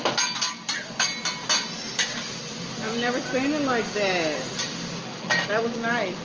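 Rapid metallic clacking of a hibachi chef's spatula on the steel griddle, about six strikes a second, thinning out and stopping about two seconds in. Food sizzling on the hot griddle runs underneath, with faint voices later on.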